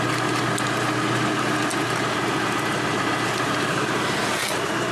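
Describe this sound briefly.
A car engine idling steadily.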